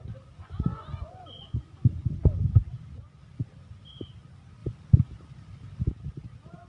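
A volleyball being struck again and again during a rally, a series of sharp thumps, with players' shouts in between.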